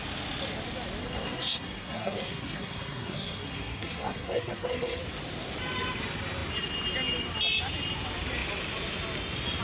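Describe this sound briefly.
A motor vehicle engine running close by.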